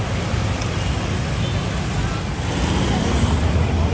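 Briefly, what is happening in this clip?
City street ambience: a steady low rumble of road traffic with voices of passers-by mixed in.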